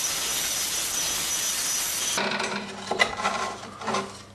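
Proxxon electric scroll saw cutting 9 mm plywood, a steady rasping buzz from the reciprocating blade. The saw stops abruptly about two and a half seconds in, followed by a few light knocks and rattles over a faint low hum.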